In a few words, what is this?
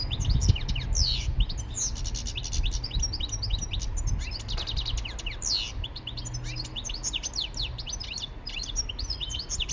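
goldfinch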